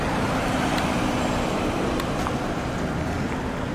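Outdoor road traffic: a vehicle engine running and steady tyre and road noise, with a faint low hum in the middle.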